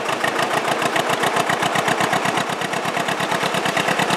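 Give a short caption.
Diesel engine of a working narrowboat running at low revs, a fast, even exhaust beat.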